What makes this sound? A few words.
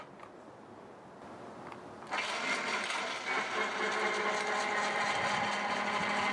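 electric winch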